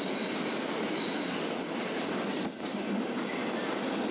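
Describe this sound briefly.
New York City Transit R-143 subway car (Kawasaki, 2001) running along the rails with Bombardier MITRAC traction motors, a steady loud rumble under high-pitched motor whine.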